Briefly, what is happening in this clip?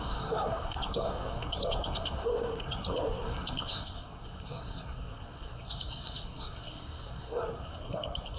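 Small finches calling: many short high chirps and downslurred whistles.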